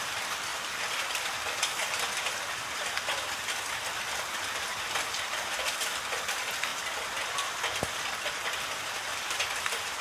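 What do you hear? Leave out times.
Steady rain falling, with scattered sharper drop hits.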